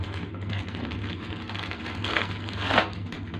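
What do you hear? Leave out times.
Plastic snack packets crinkling and rustling as they are handled.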